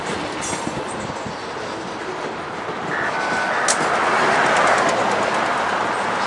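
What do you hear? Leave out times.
Freight train cars (tank cars, covered hoppers and autoracks) rolling past, with a steady rumble and the clatter of wheels over the rails.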